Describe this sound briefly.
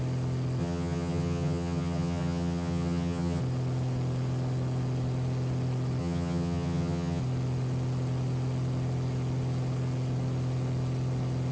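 Light aircraft's piston engine and propeller running steadily during the climb-out after takeoff, heard from inside the cabin as a loud, even drone with a deep hum.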